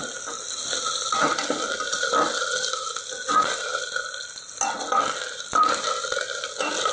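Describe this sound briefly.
Sliced onions sizzling as they fry in hot mustard oil in an aluminium pressure cooker, while a metal spatula stirs them, scraping and knocking against the pot.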